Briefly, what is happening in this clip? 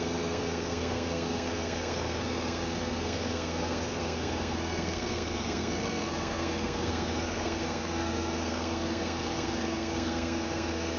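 Cessna 172 Skyhawk's piston engine and propeller running steadily in cruise flight, heard from inside the cabin, over a steady hiss.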